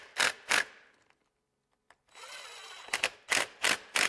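Cordless power driver running the quarter-20 cover bolts on an aluminum PTO case. It gives three short trigger bursts, then a steady run of about a second, then four more short bursts.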